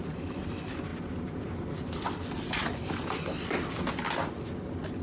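Pages of a spiral-bound coloring book being turned and handled: several short paper rustles and flaps in the second half.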